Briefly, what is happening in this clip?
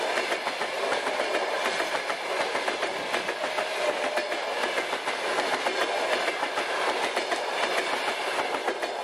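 Passenger train coaches rolling past at speed, their wheels clattering steadily over the rail joints.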